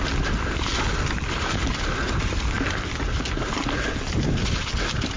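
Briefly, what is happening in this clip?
Mountain bike riding down a dry, leaf-covered dirt trail: a continuous rough rumble of tyres over the ground with many small clicks and rattles from the bike over bumps.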